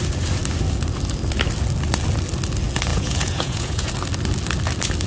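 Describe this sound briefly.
Wood fire crackling, with irregular sharp pops and snaps over a steady low hiss and sizzle.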